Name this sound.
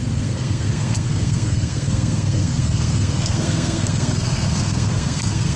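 rumble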